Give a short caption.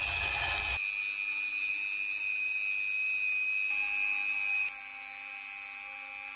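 Handheld power tool spinning a small mounted abrasive wheel against steel, grinding and polishing the blade and tang: a steady high whine that steps in pitch a few times.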